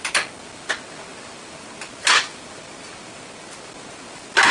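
Light clicks of a screwdriver working at the fastenings of a Demag ZBV lifting motor's fan cover, with a sharp click about two seconds in and a louder knock near the end as the cover is handled.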